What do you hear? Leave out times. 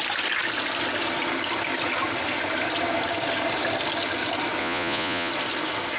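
Kitchen faucet running water into a blender cup as it is rinsed out.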